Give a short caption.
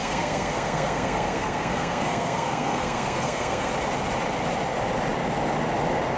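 Sotetsu 21000 series electric train pulling out of an underground platform.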